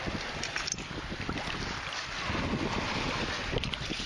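Shallow bay water sloshing and swirling around the legs of someone wading, with wind buffeting the microphone.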